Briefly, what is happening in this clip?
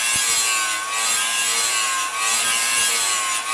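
Handheld angle grinder grinding a steel knife blade made from an old chainsaw: a continuous harsh grinding hiss over the motor's whine, which wavers in pitch as the load on the disc changes. A few short breaks come where the disc lifts off the steel.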